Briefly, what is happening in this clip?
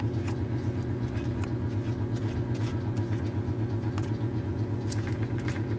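A steady low mechanical hum, as of a motor or fan running, with a few light clicks.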